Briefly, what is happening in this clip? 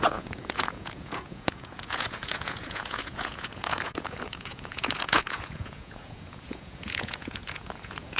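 Irregular crunching, rustling and crackling, made up of many short clicks and brief scrapes.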